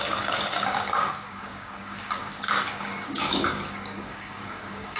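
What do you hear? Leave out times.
Boiled herbal decoction poured from a steel pot through a plastic strainer into a glass tumbler.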